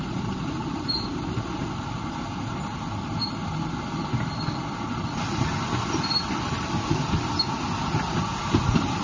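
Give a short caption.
A brief whistle-like tone.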